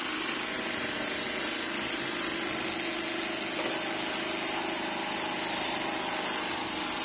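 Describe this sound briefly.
Model street sweeper running its sweeping mechanism: a loud, steady, even mechanical noise with a faint hum in it.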